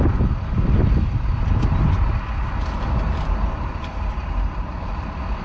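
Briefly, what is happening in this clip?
Vehicle engine idling, heard from inside the cab.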